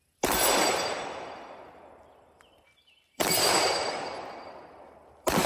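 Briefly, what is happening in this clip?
A Canik 9mm pistol fired about sixteen times.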